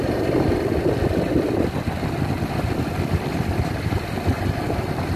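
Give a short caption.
Yamaha NMax 155 scooter's single-cylinder engine running at a steady cruising speed, heard from the rider's seat.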